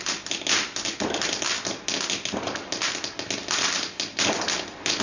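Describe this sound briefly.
Ground firework fountain spraying sparks, with a dense, irregular crackle of sharp pops over a hiss.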